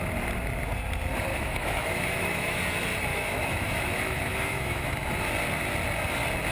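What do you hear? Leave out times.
Drift car engines heard from inside the cockpit, revving up and down continuously under hard driving, over a loud rush of noise.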